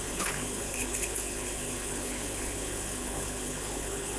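Steady electric hum of an industrial sewing machine's motor running idle between seams, with a few light clicks about a second in.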